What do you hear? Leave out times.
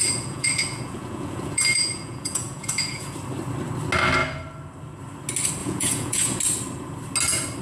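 Metal spoon clinking and scraping against a small glass bowl as chopped red onion is scraped out, in a run of sharp ringing clinks.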